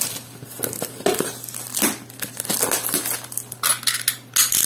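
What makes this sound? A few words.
plastic wrap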